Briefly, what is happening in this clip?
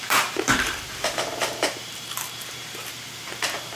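Baseball trading cards and packs being handled and flipped through: scattered soft rustles, slides and light taps.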